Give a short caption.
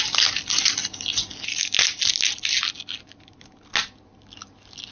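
A garlic bulb being broken apart by hand.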